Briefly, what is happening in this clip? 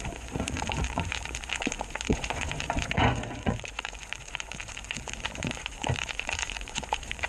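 Underwater reef crackle heard from a camera below the surface: a dense, constant scatter of sharp clicks typical of snapping shrimp, with a few louder knocks.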